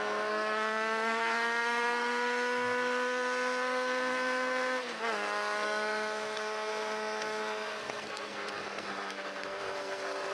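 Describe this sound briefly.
Motorcycle engine at speed on a race track, the revs climbing under acceleration and dropping off into corners several times.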